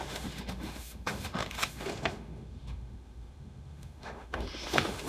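Soft paper rustles and light ticks as the pages of a picture book are handled and shifted, with a quieter stretch in the middle.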